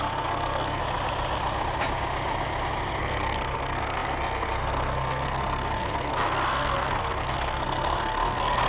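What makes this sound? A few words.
tractor engine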